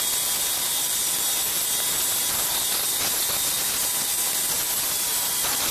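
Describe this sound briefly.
Bench belt sander running steadily while a painted pallet-wood block is pressed onto the belt and sanded.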